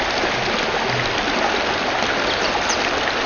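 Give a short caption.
Steady rush and splash of water pouring from inlet pipes into concrete trout raceways, a continuous flowing-water sound without change.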